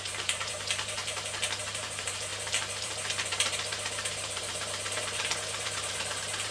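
Märklin toy steam donkey engine running, its single-acting cylinder and flywheel making a quick, steady mechanical clicking over a hiss.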